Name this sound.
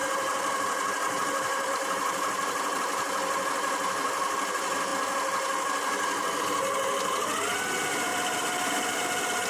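stand mixer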